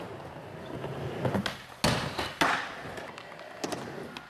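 Skateboard wheels rolling on indoor park ramps, broken by several sharp board impacts, the loudest about two seconds in.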